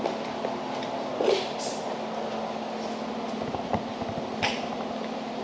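Steady hum of a large indoor hall with a constant low tone, typical of air-conditioning or ventilation. A short squeak comes about a second in, with a few light knocks and clicks near the end, as someone moves around on the concrete floor.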